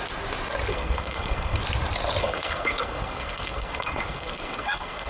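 Wood campfire crackling, with sharp, irregular pops and snaps from the burning split logs.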